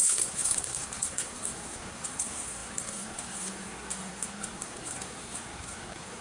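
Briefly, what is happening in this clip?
Crinkly packaging being handled while an order is packed.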